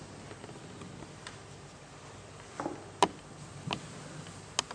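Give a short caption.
Footsteps and small knocks in a quiet church: about fifteen sharp, irregularly spaced clicks over a low room hum as someone moves about.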